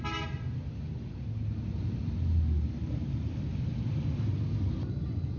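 Potato fries deep-frying in a large wok of hot oil, a steady sizzle over a low, steady rumble.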